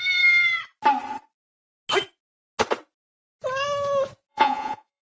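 Domestic cat meowing: two long, arching meows about three seconds apart, with a few short calls in between and after.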